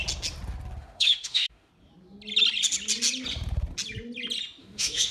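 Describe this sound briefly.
A flock of budgerigars chattering and warbling almost without pause, in quick high chirps with a few short breaks.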